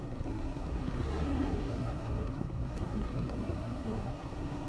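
Sport motorcycle's engine running as the bike pulls away and accelerates, its pitch rising in the first two seconds, then running on steadily under a rush of wind and road noise.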